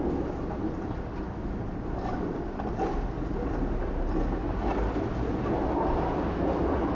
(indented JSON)
{
  "title": "Décoration de Noël",
  "date": "2009-12-24 23:59:00",
  "description": "Orléans\nLe vent sengouffre dans les décorations de Noël : lamelles de plexiglass",
  "latitude": "47.90",
  "longitude": "1.90",
  "altitude": "114",
  "timezone": "Europe/Paris"
}